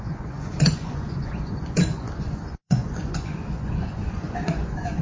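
Metal spoon stirring a thin slurry of gypsum powder and cornstarch in a small ceramic bowl, with light clinks of the spoon against the bowl. Two louder clinks come about one and two seconds in.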